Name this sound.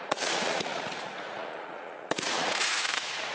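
firework cake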